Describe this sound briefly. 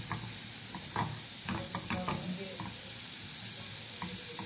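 Julienned carrots sizzling in oil in a frying pan, stirred and tossed with a spatula that scrapes and clicks irregularly against the pan.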